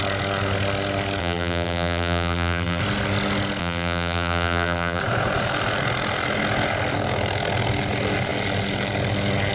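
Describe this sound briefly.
OH-6D light helicopter's turboshaft engine and rotors running at flight power: a steady drone with several even tones while it hovers.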